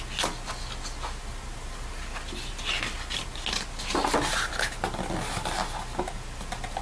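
Pages of a photo book being handled and turned: faint paper rustles and soft clicks scattered throughout, a little louder as a page is turned about four seconds in.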